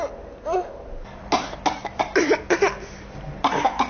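A few short high-pitched baby vocal sounds, then a rapid run of sharp coughing bursts.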